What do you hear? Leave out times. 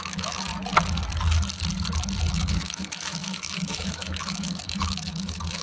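Rain and tyre spray hissing on a wet road while riding a motorcycle through a downpour, with the motorcycle's low engine drone underneath.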